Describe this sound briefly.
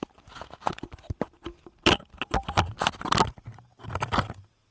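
Handling noise close to an action camera's microphone: irregular clusters of knocks, scrapes and rubbing, broken by short silences.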